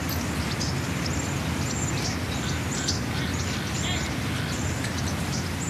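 Outdoor ambience: a steady background hiss and rumble with faint, short, high chirps of small birds, fading out near the end.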